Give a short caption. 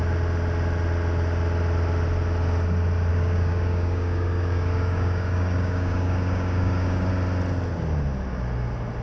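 A 1980s Ford bullnose pickup's engine, heard from inside the cab while the truck is driven at road speed. Its pitch creeps slowly upward for most of the stretch.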